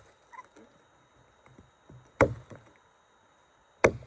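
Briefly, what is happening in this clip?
Tuatahi camp axe on a beech racing handle chopping into a redgum log.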